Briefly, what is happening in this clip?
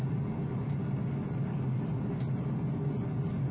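Steady, loud rumble of a jet airliner's cabin in flight: engine and airflow noise as heard inside the cabin by a window seat.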